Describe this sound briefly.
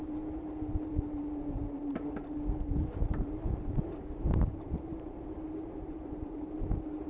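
Bicycle rolling on asphalt, heard through a handlebar-mounted camera.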